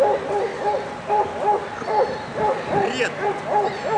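A dog giving short, hooting, high barks over and over, about three a second.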